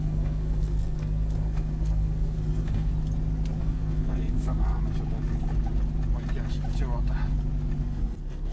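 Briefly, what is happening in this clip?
UAZ truck's engine running steadily, heard from inside the cab as it drives along a bumpy forest track.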